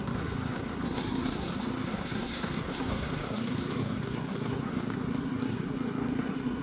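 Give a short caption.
Tractor engine running steadily.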